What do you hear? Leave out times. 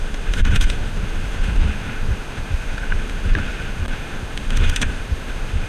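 Mountain bike rolling fast down a dirt singletrack.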